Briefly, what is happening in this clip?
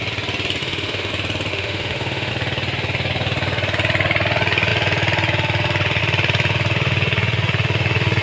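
Walk-behind power tiller's single-cylinder diesel engine running steadily, working a flooded paddy field.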